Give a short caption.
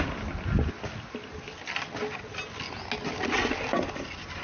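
Wooden spatula stirring a thin curry liquid in an aluminium pot, with sharp knocks and scrapes against the metal.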